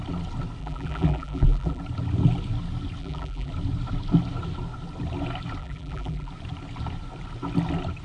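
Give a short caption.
Water rushing and splashing along the hull and outrigger floats of a Hobie Tandem Island sailing kayak under way, over a low rumble of wind on the microphone.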